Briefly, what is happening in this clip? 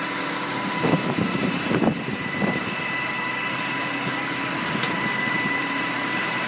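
Fire engine running steadily with a constant whine while pumping water to an aerial ladder's stream.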